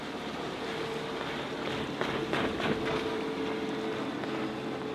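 2008 Mariah SC21 cuddy boat running at speed, its engine droning with a steady tone over a haze of wind and water noise. A louder rush of noise comes about two seconds in and lasts about a second.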